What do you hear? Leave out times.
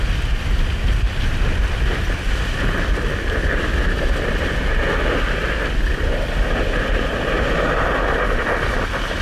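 Dog sled runners hissing steadily over snow while the sled is pulled along, with wind rumbling on the microphone.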